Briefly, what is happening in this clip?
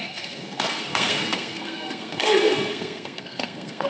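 Badminton rallies: rackets strike the shuttlecock again and again at irregular intervals, with sharp cracks and thuds. Between the hits come short, pitched squeaks that bend up and down, typical of shoes sliding on the court mat, along with voices in the hall.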